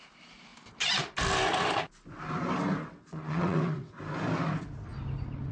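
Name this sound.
plastic strips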